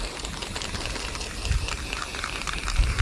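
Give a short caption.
Aerosol spray-paint can spraying onto a cinder-block wall.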